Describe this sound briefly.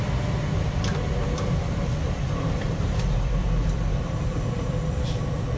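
JR West 521-series electric train running, its Mitsubishi IGBT inverter and traction motors whining over a steady low rumble of wheels on rail, with a few sharp clicks.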